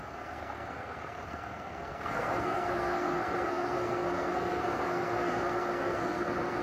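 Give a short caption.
A John Deere 120C hydraulic excavator running on a work barge, working a pile-driver attachment.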